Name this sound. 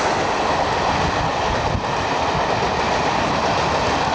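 diesel train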